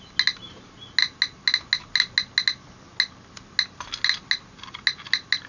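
GQ GMC-320 Plus Geiger counter clicking at irregular intervals, about three clicks a second, as its Geiger-Müller tube detects radiation from the americium-241 source in a smoke detector. The count rate is rising.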